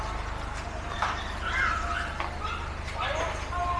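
Street background: a steady low hum, with voices of people talking in the background and a few light knocks.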